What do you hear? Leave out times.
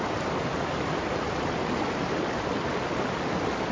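Water of a flowing stream running steadily, an even rushing wash with no pauses or changes.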